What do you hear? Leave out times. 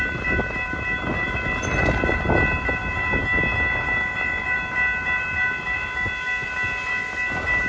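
Train horn held in one long, steady chord of several notes over a low rumble of train noise.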